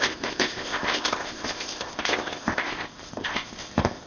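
Paper rustling as the pages of a model-kit instruction manual are flipped and handled, a string of quick, irregular crinkles.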